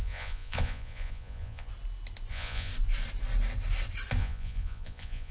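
A few sharp computer mouse clicks, the loudest about three and a half seconds in, over a low steady hum.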